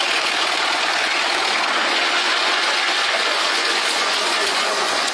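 5–8 t/h wood chipper running and chipping wood: a loud, steady machine noise with dense, rapid ticking.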